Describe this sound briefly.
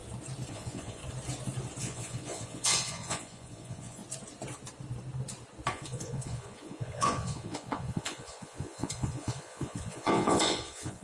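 Wooden spatula scraping and knocking against a non-stick kadai while stirring a thick onion masala.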